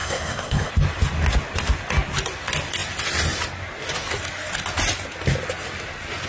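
Paper and cardstock being handled: light rustling with scattered small taps and clicks as die-cut paper pieces are arranged on a card and the card is pressed flat, the sharpest tap about two and a half seconds in.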